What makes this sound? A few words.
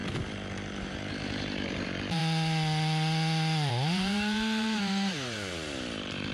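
chainsaw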